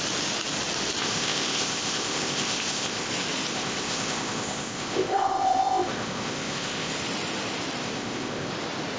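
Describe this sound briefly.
Meat sizzling on the grill of a small folding camp fire pit.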